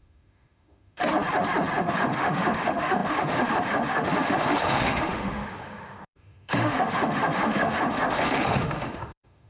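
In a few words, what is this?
car engine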